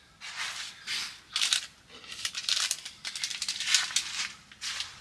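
Crinkly rustling of nylon tent fabric as someone moves through the tent: a series of short swishes and crackles.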